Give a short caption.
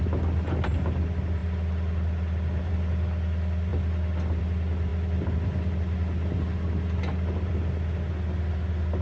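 Scattered knocks and clatter.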